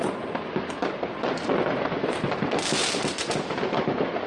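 Many fireworks and firecrackers going off at once: a continuous, loud rattle of overlapping bangs and crackles, busiest about two and a half seconds in.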